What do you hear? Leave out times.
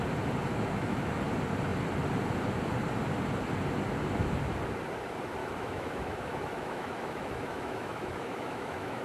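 Steady rush of river water pouring over low, stepped rock-ledge falls into white-water rapids.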